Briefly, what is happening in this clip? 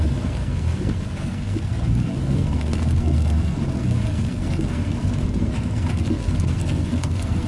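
Car cabin sound while driving on a wet road: the engine and tyre hiss run steadily.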